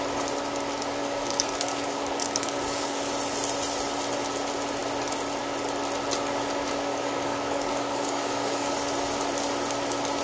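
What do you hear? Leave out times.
Elm-seed pancakes frying in hot oil in a nonstick pan.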